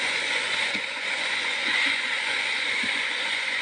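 Sliced potatoes and roasted neem leaves sizzling steadily in hot oil in a kadai as they are stirred with a metal spatula, the potatoes freshly added.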